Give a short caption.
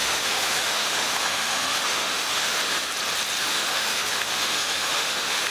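Small hail falling hard with rain, a dense, steady pattering on a wet asphalt driveway and pine-needle-covered ground.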